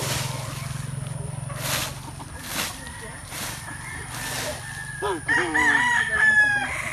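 A young gamecock (stag) crowing: one crow about five seconds in, lasting about a second and a half.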